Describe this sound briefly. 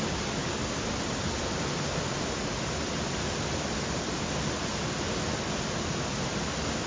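Horsetail Falls plunging into its pool: a steady, unbroken rush of falling water.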